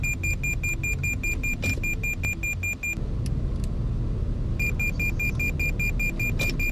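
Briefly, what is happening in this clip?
Cabin noise of a fourth-generation Toyota Yaris at test speed, a loud steady rumble of tyres and engine.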